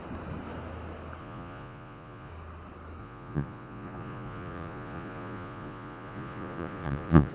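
Steady wind and surf noise, with a short knock about three seconds in and a few louder knocks near the end.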